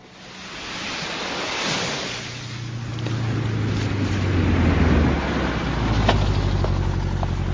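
Waves washing onto a beach, joined about two and a half seconds in by a car engine running with a low steady hum that grows louder.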